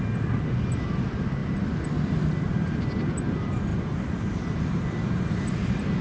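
Goldcrest calling: about ten short, very high, thin notes in irregular little groups, with a pause in the middle. Under them runs a steady low rumble.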